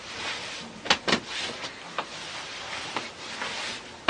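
Hands patting and rubbing down a denim jacket and jeans: a soft rustle of fabric, with a few light taps, two close together about a second in and single ones near two and three seconds.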